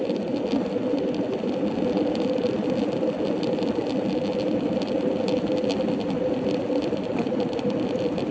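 Steady muffled rumble and hum of a bicycle rolling along an asphalt path, picked up by a camera on the handlebars: tyre and road vibration mixed with wind, with faint ticks here and there.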